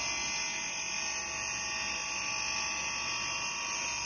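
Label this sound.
circular saw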